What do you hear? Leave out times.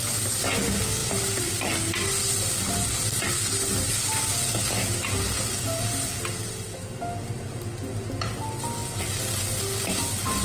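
Sliced onions, shallots and curry leaves sizzling in hot oil in a clay pot, stirred with a steel spoon that clicks and scrapes against the pot.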